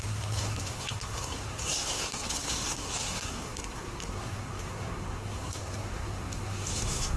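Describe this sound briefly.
Footsteps and rustling on a woodland path of dry leaves and twigs.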